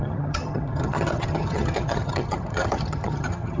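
Small irregular clicks and knocks from a removed drain bolt being handled, a quick run of them starting about a second in and stopping just before the end.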